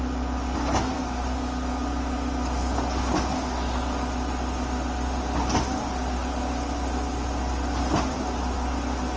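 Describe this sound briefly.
Concrete mixer pump machine running.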